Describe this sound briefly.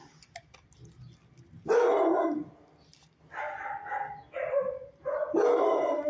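Dogs in shelter kennels barking repeatedly: about twenty short barks in irregular clusters.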